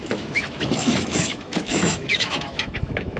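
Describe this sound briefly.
Large conventional big-game fishing reel clicking and ratcheting in uneven spells while a hooked shark is fought on the line.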